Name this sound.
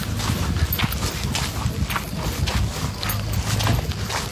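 wind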